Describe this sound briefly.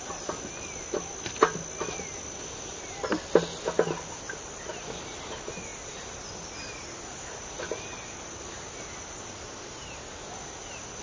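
Steady high-pitched drone of rainforest insects.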